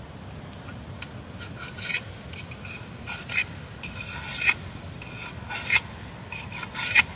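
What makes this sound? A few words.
scraping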